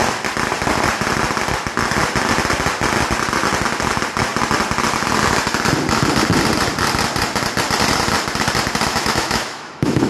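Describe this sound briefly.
Fireworks and firecrackers going off.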